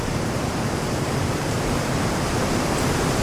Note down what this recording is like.
Sur le chemin du phare de Ploumanac'h, début de la nuit, beaucoup de vent dans les arbres, toute les branchent bougent. On the lighthouse path, after sunset, a lot of wind on the trees makes branchs movent. /Oktava mk012 ORTF & SD mixpre & Zoom h4n